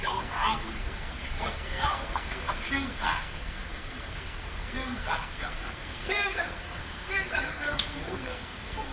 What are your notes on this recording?
In the square of the temple, Old man, Traffic sound, bird, Play chess and chat